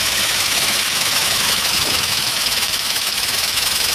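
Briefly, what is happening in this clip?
3D-printed GT Mini compressed-air piston engine running flat out on 40 PSI shop air, spinning its propeller: a steady, loud hiss of escaping air with a very fast, even rattling pulse.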